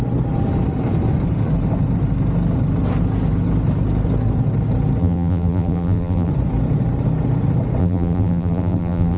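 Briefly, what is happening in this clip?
A motor vehicle's engine running at a steady speed, a continuous low drone with no change in pitch.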